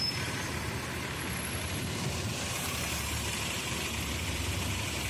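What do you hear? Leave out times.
Diesel engines of double-decker buses running at a roadside stop, with steady, loud street traffic noise as a KMB Volvo B9TL double-decker arrives and pulls in.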